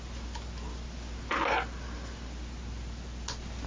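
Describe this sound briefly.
Small sounds of fly tying at a vise.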